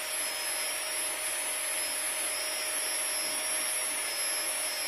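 Steady whirring hiss with a faint constant hum, the sound of a small electric motor running.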